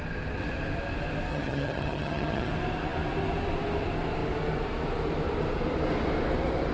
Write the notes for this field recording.
in the Platform, Sony PCM D50 + Soundman OKM II